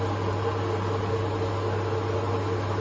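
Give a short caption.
Hoover H-Wash 500 front-loading washing machine running a colour wash, a steady motor hum as the drum turns the laundry.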